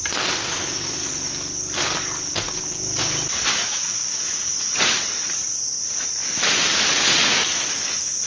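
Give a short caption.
Insects keep up a steady high-pitched drone while a machete chops into brush and vines.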